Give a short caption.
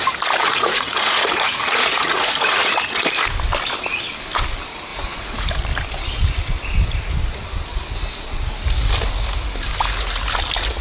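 Water sloshing, trickling and splashing irregularly as hands rinse food in stream water.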